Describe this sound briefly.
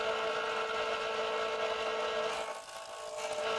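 Electric jointer running and planing a pine 2x4.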